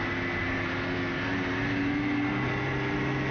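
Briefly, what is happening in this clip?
Snowmobile engine running under way, with a steady rushing noise underneath.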